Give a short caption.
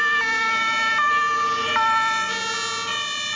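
German two-tone emergency-vehicle sirens (Martinshorn) alternating high and low.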